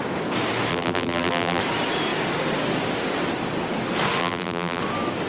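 A river flowing alongside, a steady rushing. About three and a half seconds in, a brief rustle that fits the tent flysheet being handled.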